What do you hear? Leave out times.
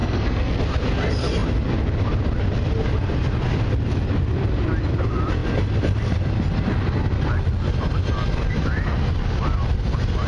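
Double-stack intermodal well cars rolling past: a steady rumble of steel wheels on the rails with rattling from the cars.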